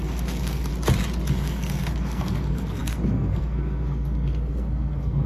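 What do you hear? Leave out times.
Banana leaves rustling and crinkling as they are handled and pulled apart, with small clicks and taps, over a steady low hum.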